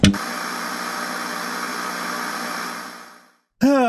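Two sharp clicks, then a steady hiss of static-like noise that fades out about three seconds in.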